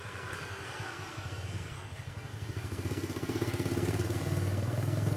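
A motor running with a fast, even pulse, growing louder from about halfway through and dropping off suddenly near the end.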